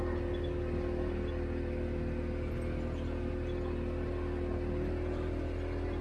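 A vehicle's engine running at a steady low drone while the vehicle rolls slowly.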